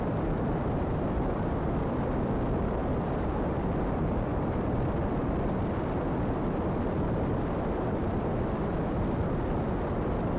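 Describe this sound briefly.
Steady rush of wind over a handlebar-mounted phone microphone on a 2011 Honda VTR250 motorcycle cruising at about 80 km/h, with its V-twin engine running under the wind noise. The level holds even throughout, with no gear changes or sudden sounds.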